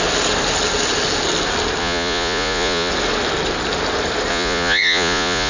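Onion-and-spice masala sizzling faintly in mustard oil in a cast-iron kadhai as a silicone spatula stirs it; the masala is fried to the point where the oil separates. A brief rising squeak about four and a half seconds in.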